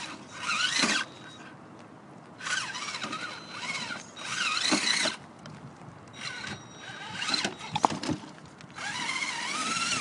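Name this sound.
RC car motor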